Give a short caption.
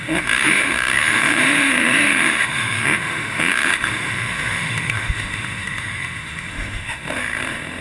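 Motocross bike engine heard from the rider's helmet, revving hard with its pitch climbing and falling as it runs through the gears.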